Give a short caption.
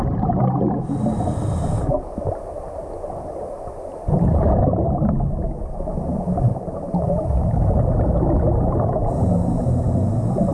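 Scuba diver breathing through a regulator underwater: a short hissing inhale.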